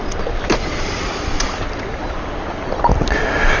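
A few short sharp clicks and knocks over a faint steady hiss, the loudest about a second in: a whisky glass and a plastic water bottle being handled and set down on a stone wall.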